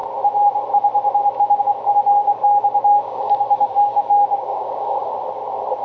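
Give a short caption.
Morse code (CW) received on the 20 m band through a Yaesu FT-1000MP Mark-V HF transceiver. A keyed beat tone sends in spells.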